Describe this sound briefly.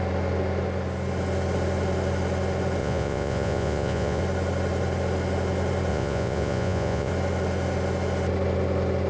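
Bobcat compact track loader's diesel engine running steadily, driving the hydraulics of a CPT push system during a cone push.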